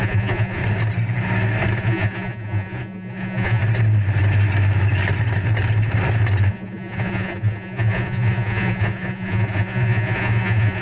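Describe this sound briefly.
Off-road race vehicle's engine heard from inside the roll-caged cab, running hard with a constant rattle and rumble.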